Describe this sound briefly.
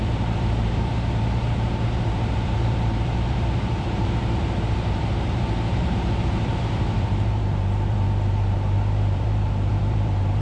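Cessna 172's piston engine and propeller droning steadily inside the cockpit, with wind noise over the airframe.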